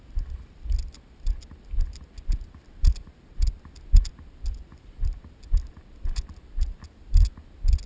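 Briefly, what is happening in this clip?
A hiker's walking footsteps on dry grass and patchy snow.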